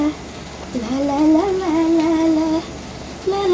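A woman humming a tune: a short falling phrase, then a longer one that rises and holds a steady note, and another phrase starting near the end.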